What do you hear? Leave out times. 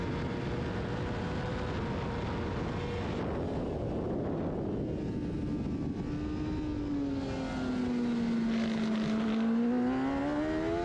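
Honda CBR600's inline-four engine at high revs under racing load, with wind noise throughout.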